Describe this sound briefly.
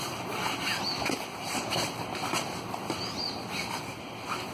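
Foam-padded practice spears knocking and clacking against each other in irregular strikes during sparring.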